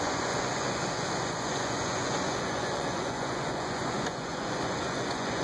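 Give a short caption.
Steady, loud rushing noise of an outdoor construction site, even throughout with no distinct knocks or tones.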